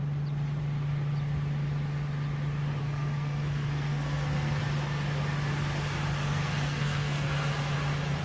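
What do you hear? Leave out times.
Steady low machine hum, unchanging throughout.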